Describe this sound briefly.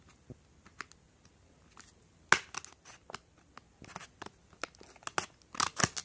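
Scissors cutting through a stiff plastic clamshell blister pack: a series of sharp, separate snips and crackles.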